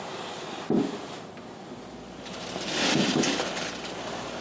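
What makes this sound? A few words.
fireworks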